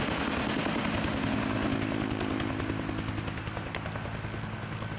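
Helicopter flying, its rotor blades beating rapidly and evenly, growing steadily fainter as it moves away.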